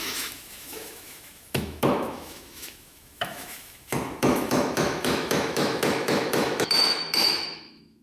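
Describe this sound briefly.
Workshop tool noise.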